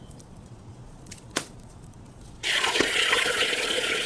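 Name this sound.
pouring water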